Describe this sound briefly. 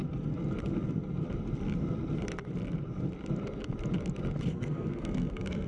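Bicycle's wide knobby front tyre rolling over crusty snow on lake ice: a steady low rumble with many small scattered clicks, heard through a bike-mounted camera.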